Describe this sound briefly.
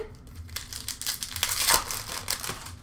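Trading cards and crinkly foil pack wrappers being handled by hand.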